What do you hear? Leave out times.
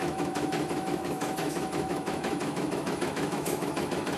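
CNY single-needle computerized embroidery machine stitching a design: a steady rapid needle chatter over a motor whine.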